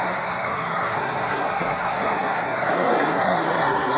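Modified pulling tractor's engine running hard under load, pulling a weight sled. A dense, steady noise that grows a little louder about three seconds in.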